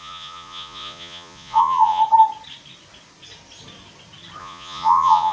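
Local zebra dove (perkutut) cooing: two short phrases of low coo notes, the first about one and a half seconds in and the second from about four and a half seconds in. Faint high chirping continues behind them.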